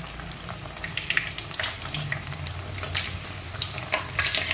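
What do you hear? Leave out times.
Gram-flour-battered onion slices deep-frying in hot oil in an iron karahi: a steady sizzle full of small crackles and pops, as a slotted steel spoon turns the fritters over.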